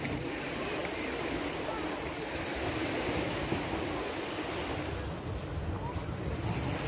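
Adriatic Sea surf washing onto a sandy beach as a steady, even wash, with wind gusting on the microphone.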